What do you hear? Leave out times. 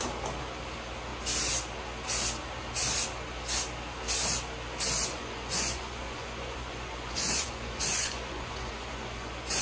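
Aerosol rattle can of camo spray paint hissing in short bursts.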